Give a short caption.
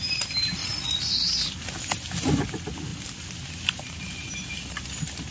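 Footsteps and rustling through forest undergrowth, with scattered snaps and knocks over a steady low background noise.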